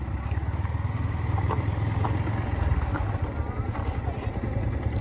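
Yamaha motorcycle engine running steadily, a low even drone, with a few faint ticks over it.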